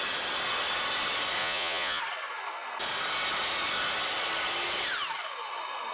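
Sliding chop saw (mitre saw) ripping a tropical hardwood board lengthways: the motor runs and the blade cuts loudly, eases off briefly about two seconds in and then bites again. Near the end the blade is released and winds down with a falling whine.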